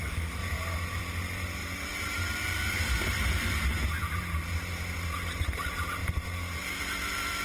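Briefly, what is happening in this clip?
Racing kart engine heard from on board while the kart laps the track, its revs climbing and falling again and again as it accelerates out of corners and lifts into them.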